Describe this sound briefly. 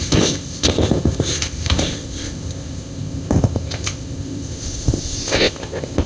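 Steady low hum from running computer equipment, with scattered sharp clicks.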